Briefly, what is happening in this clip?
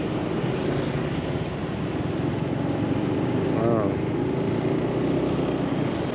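Motorbike engine running steadily under way, with road and wind noise, heard from the rider's seat.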